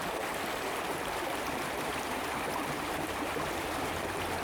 Irrigation waterway, The sound of water, Very hot weather
Zoom H2n MS+ XY